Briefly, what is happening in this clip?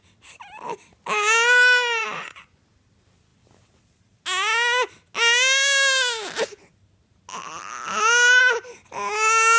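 Infant crying during tummy time.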